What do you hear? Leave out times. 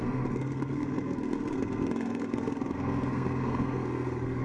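Motorcycle engine running at road speed, heard from the handlebars with wind rush. The engine note shifts in pitch a few times as the speed changes.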